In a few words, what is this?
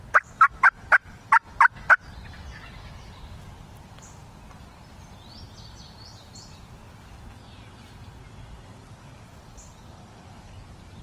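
turkey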